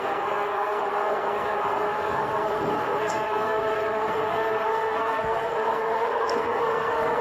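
Rad Power RadRover e-bike rolling at speed: a steady whine of several tones from its hub motor and fat tyres, over a light rush of air, rising slightly in pitch about halfway through as it speeds up.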